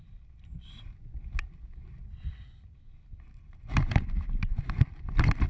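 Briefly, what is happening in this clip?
Wind buffeting and rustling on a paratrooper's body-mounted camera during the last of an MC-6 parachute descent.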